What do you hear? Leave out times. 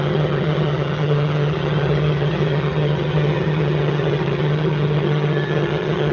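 John Deere 8530 tractor's six-cylinder diesel engine running steadily under load while pulling a seven-furrow plough.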